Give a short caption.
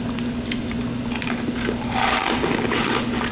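Close-up crunching and chewing of humidifier frost chunks in the mouth: irregular crisp, crackly crunches.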